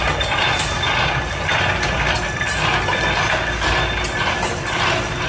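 Workshop machinery running with a steady rumble and a dense metallic clatter, broken by irregular sharp clicks.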